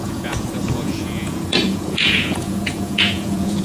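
Snooker balls clicking: a sharp click of the cue tip striking the cue ball, then two more clicks of balls colliding, half a second and about a second and a half later.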